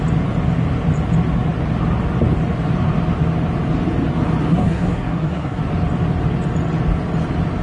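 Domestic cat purring: a steady, low rumble.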